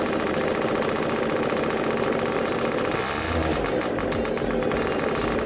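Scooter engine running, cold after weeks of standing unused, with a brief rev of the throttle about halfway through.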